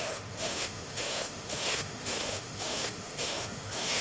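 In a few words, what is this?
spray can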